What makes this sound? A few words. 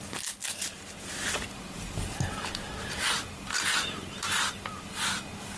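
pet brush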